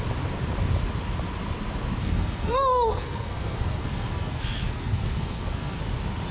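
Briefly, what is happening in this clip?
Wind from a paraglider's forward flight buffeting the action camera's microphone, a steady low rumble.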